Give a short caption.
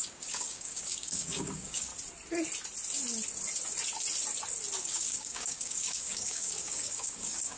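Garden hose spraying water onto pigs and the wet concrete floor of their pen: a steady hiss and splatter, with scattered splashes and knocks.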